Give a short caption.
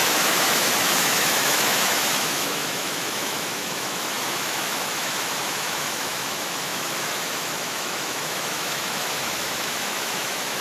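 Rushing water of a small waterfall pouring white water through a rocky river channel, a steady, dense rush with no pitch.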